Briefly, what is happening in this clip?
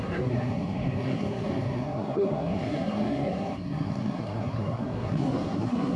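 Kawasaki Z125's small single-cylinder four-stroke engine pulling under throttle, its note climbing slowly.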